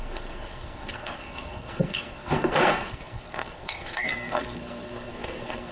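Spoon clinking against a ceramic rice bowl while eating, in scattered soft clicks, with one louder short sound about two and a half seconds in. A faint steady hum comes in about four seconds in.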